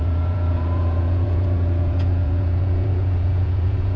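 Kawasaki Mule Pro FXR side-by-side's three-cylinder engine running loud and steady as it drives along a gravel trail. It has a strong low hum and a few steady higher tones that rise slightly in the first second.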